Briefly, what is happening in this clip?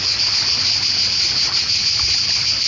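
Cicadas singing in one steady, unbroken high buzz.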